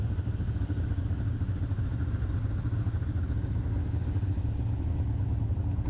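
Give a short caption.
Quad ATV engine running steadily, heard up close from the rider's seat.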